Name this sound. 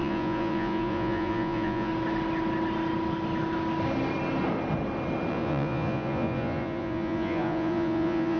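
hydraulic baler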